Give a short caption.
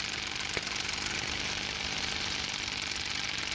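Vintage crawler tractor and the engine on the elevating scraper it pulls, running steadily together under load as the rig works through the dirt.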